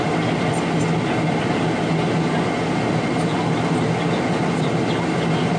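Steady din of heavy diesel earthmoving machines (a Cat D6R crawler dozer, 972H wheel loader and 330C excavator) working together, with a steady low hum and scattered faint high ticks.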